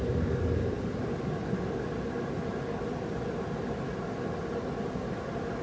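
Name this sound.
underwater ambience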